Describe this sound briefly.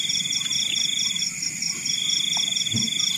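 Evening insect chorus.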